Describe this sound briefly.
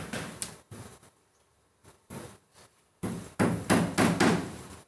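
Irregular knocking and clattering against plywood practice wall panels, coming in short clusters with pauses between.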